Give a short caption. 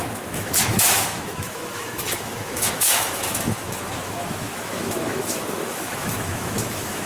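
Longtail boat engine running steadily at low speed.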